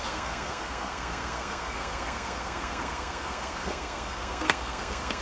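Steady outdoor background noise, an even hiss over a low rumble, with a few faint short clicks.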